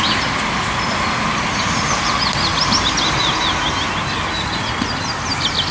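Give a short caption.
Songbirds singing: rapid trills of short, high notes repeated in runs over a steady outdoor background hiss.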